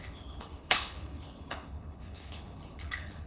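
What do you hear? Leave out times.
Kitchen knife slicing a block of canned luncheon meat on a plastic cutting board, with scattered sharp taps of the blade on the board.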